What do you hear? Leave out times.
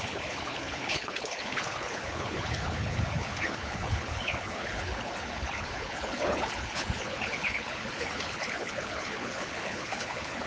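Shallow stream running fast over rocks in a steady rush of water, with a few brief sharp splashes from wading.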